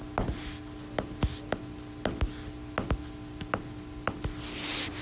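A stylus tip tapping and clicking on an iPad's glass screen while writing: about a dozen sharp, irregular ticks, with a faint steady hum underneath and a soft hiss near the end.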